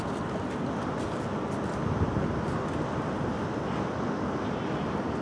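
Wind buffeting the microphone: a steady, low rumbling noise with no distinct events.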